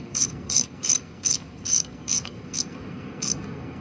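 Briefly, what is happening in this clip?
Small hand socket ratchet clicking as a 9 mm nut is tightened.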